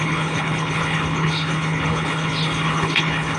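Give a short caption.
Flour-batter fritters (nonbari) deep-frying in hot oil in a kadhai, sizzling steadily over the steady hum of an electric cooktop. A metal slotted spoon and knife click sharply against the pan a few times.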